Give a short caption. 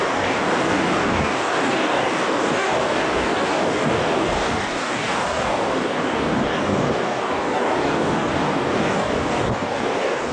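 Loud, steady rush of a white-water rapid around an open canoe, with a few short knocks scattered through it.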